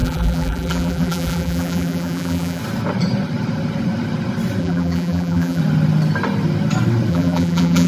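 Fried rice sizzling on a hot teppanyaki griddle, with metal spatulas scraping and tapping the plate now and then, over a steady low hum.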